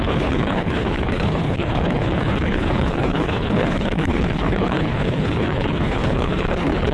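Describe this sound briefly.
Snowmobile engine running at low speed.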